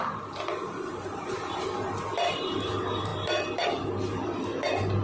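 A spatula stirring and scraping diced corn, carrot and capsicum as they sauté in a little oil in a nonstick pan, with a few sharp knocks of the spatula against the pan.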